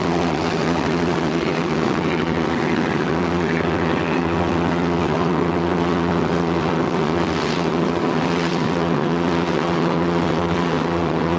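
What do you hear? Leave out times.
Motorboat engine running at a steady, unchanging pitch while the boat is under way, over a steady rushing of water.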